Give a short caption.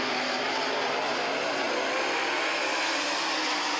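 A field of dirt late model race cars at racing speed, their V8 engines running loud and continuous, the engine notes rising and falling as cars pass by and go through the turns.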